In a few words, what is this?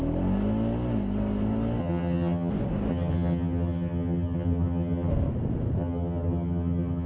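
ATV engine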